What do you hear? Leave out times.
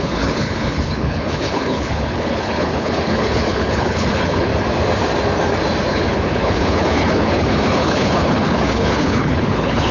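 A mixed freight train of boxcars and refrigerated cars rolling steadily past, with continuous wheel-on-rail noise that swells and eases slightly as the cars go by.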